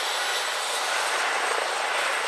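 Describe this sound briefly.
Eurocopter EC135 air-ambulance helicopter running on the ground, its turbines and rotor building power for lift-off.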